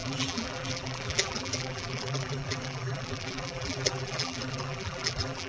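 Metal tweezer tips tapping and scraping on a Baofeng UV-82 radio's circuit board, giving sharp, irregular ticks about two a second, over a steady low hum.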